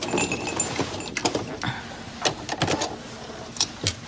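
Scattered light clicks and cloth rustling as a sewn cotton mask is pulled free from under a sewing machine's presser foot and handled.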